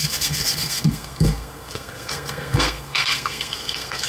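Hard plastic parts of a Play-Doh handheld chip extruder clicking and clacking as they are handled and twisted together on the screw shaft. There are a couple of soft knocks about a second in, and a sharper clack with a few quick clicks near the end.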